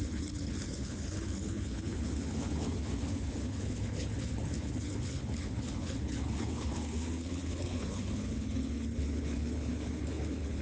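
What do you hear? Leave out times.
Dirt late model race cars' V8 engines running at low speed as the cars roll past in line, a loud, steady, deep rumble with a brief rise in revs now and then.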